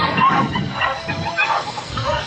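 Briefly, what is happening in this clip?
Dogs barking nonstop, many short barks close together and overlapping.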